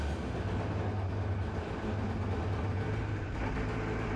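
Small two-stroke chainsaw engine, mounted on a go kart with an oversized carburettor and a ported muffler, idling steadily.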